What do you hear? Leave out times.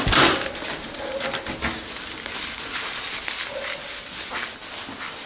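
A key working a door lock and a heavy front door being opened and pushed shut: a run of sharp clicks and knocks.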